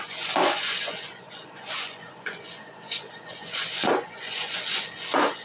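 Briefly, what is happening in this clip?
Frozen sacolés, ice pops in plastic bags, being handled in a freezer: plastic rustling and hard frozen pops clacking against each other and the shelves, with a few sharper knocks.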